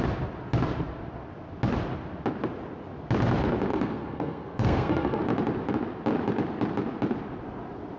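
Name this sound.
fireworks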